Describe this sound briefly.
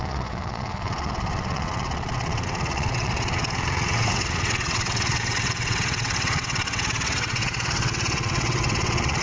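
Kawasaki Ninja 250 motorcycle's small parallel-twin engine running at low speed as it rides around.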